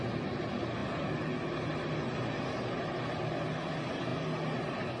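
A vehicle engine running steadily under a rushing noise, with no clear changes.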